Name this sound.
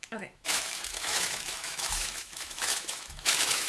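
parchment paper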